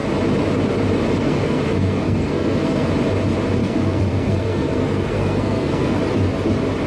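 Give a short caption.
Interior running noise of a Class 323 electric multiple unit at speed: steady wheel-on-rail rumble under a low traction hum that shifts in steps.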